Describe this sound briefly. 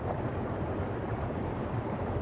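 Steady rush of a small waterfall and shallow stream flowing over rock.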